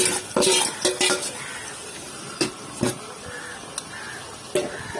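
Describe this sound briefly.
Masala sizzling in hot oil in an aluminium kadai, with a metal spatula scraping and knocking against the pan.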